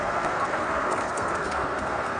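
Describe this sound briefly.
Steady riding noise from a Cyrusher XF800 fat-tyre e-bike on the move: tyres rolling and air rushing past.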